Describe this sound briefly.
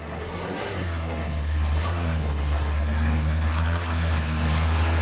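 Suzuki Jimny Sierra's small four-cylinder engine running under load as the car climbs a rocky dirt track.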